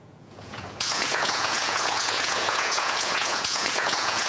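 Audience applauding, breaking out suddenly about half a second in after a short quiet.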